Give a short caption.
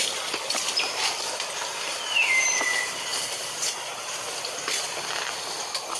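Forest background sounds: scattered clicks and rustling crackles.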